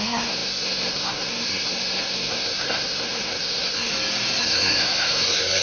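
Air Hogs Helix 360 single-rotor toy RC helicopter's electric motor and rotor whirring steadily in flight, with a high whine; the pitch sags slightly near the end as the helicopter is caught by hand.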